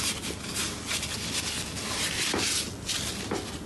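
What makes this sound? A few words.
paper ball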